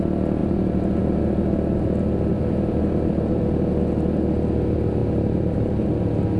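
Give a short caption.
Honda CBR150R's single-cylinder engine running while riding, its pitch shifting up and down with the throttle.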